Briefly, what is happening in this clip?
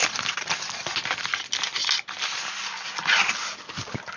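Packaging being unpacked: irregular rustling and crinkling with many small clicks and taps as the box is opened and its contents taken out.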